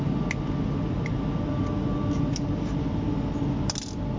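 Small plastic clicks and taps of a gloved hand working the white plastic filter insert inside a truck air dryer housing. A brief rustling scrape comes near the end as the insert is drawn out, over a steady low hum.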